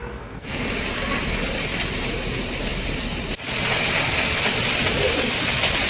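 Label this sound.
hiss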